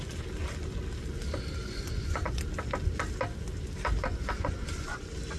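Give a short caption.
A metal spoon stirring and scraping stir-fried octopus in a frying pan on a portable gas stove: scattered light clicks and scrapes of the spoon against the pan, over a steady low rumble.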